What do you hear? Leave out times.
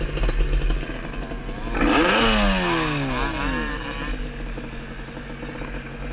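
Sport quad (ATV) engine running as it is ridden over sand, its pitch rising and falling with the throttle, heard through a helmet-mounted camera.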